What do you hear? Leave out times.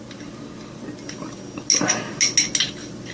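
A small spoon stirring sweetener into a drink in a stemmed glass, clinking against the glass.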